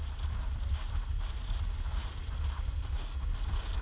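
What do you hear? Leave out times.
Motorcycle cruising at about 50 mph: steady wind buffeting on the microphone over the engine and tyre noise, with no change in pace.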